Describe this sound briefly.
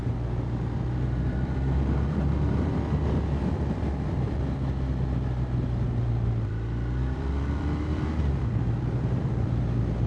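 BMW R1250R's 1254 cc boxer twin running under way, heard with wind noise from riding.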